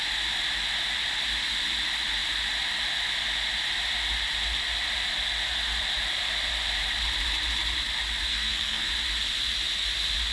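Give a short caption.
Steady rush of airflow inside a Fox glider's cockpit while it is towed behind a tow plane.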